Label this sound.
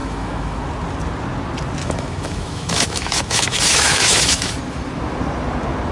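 rustle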